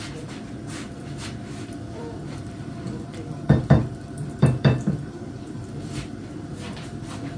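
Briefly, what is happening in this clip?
A utensil knocking and scraping against a black wok of frying cashews and peanuts, heard as scattered clicks and taps over a low steady background.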